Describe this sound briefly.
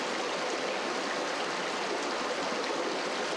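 Small rocky stream running: a steady, even rush of flowing water.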